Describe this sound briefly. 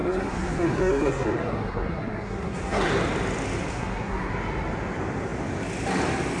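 Steady background traffic noise, with a few short, louder rushes of noise.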